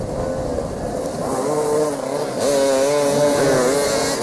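Several motoball motorcycles' engines revving, their pitch rising and falling as the throttles are blipped. The engines get louder about halfway through.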